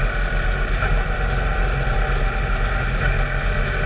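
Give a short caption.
Motorcycle engine running steadily at road speed under wind rush, heard from on board the bike.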